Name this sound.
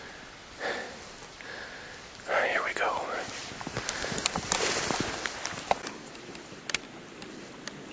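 footsteps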